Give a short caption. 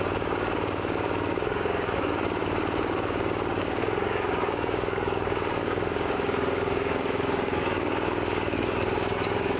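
Single-cylinder petrol engine, an 11 hp Honda-type, running steadily as it drives the hydraulic gear pump of a homemade mini excavator while it digs.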